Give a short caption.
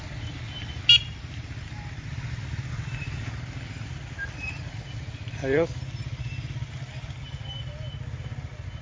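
Motorcycle engines running steadily as a line of motorcycles and pickup trucks rides slowly past on a dirt road.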